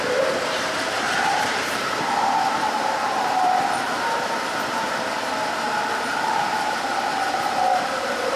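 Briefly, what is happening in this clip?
Amtrak passenger train's cars, Superliner coaches and a dome car, rolling slowly along the track: a steady rumble with a faint whine that wavers up and down in pitch.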